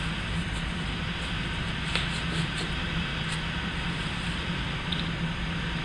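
Steady low background hum, with a few faint light clicks of small parts being handled.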